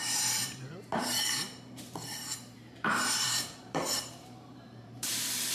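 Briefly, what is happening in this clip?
Cleaver blade scraping across a bamboo cutting board, gathering chopped dill, in four rasping strokes after a few light taps.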